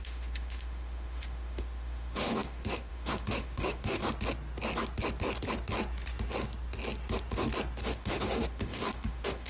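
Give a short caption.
Handwriting on paper: a pen scratching out quick short strokes in bursts, with brief pauses between words, over a faint steady low hum.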